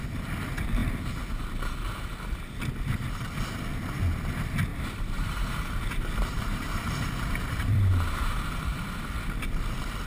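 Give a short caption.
Skis sliding and scraping over groomed snow on a downhill run, with wind rushing over the microphone. A few sharp knocks stand out.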